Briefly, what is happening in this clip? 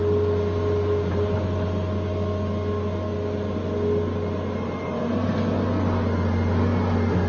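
Hitachi EX200 hydraulic excavator's diesel engine running under working load with a steady drone and a hydraulic whine.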